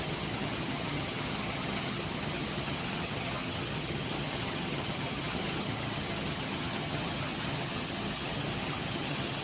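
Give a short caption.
A wide waterfall spilling over a stone weir into a churning pool: a loud, steady rush of falling water.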